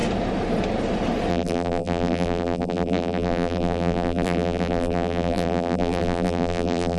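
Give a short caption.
Steady low rumble and hiss of a parked car running, heard inside the cabin, with a few faint clicks of chewing on top.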